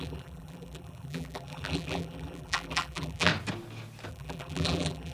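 Irregular wooden knocks and clacks from a hand loom as a weaver works the weft, over a steady low hum.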